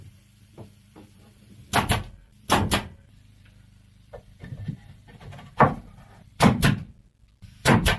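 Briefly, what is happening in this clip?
Nail gun driving nails into pine boards.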